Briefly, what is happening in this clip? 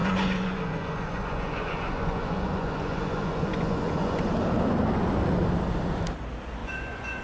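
GE ET44AC diesel locomotive's V12 engine working hard under load.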